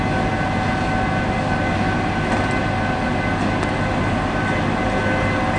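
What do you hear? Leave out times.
Electric locomotive standing under power, its transformer and auxiliary machinery giving a steady hum with several fixed whining tones over it.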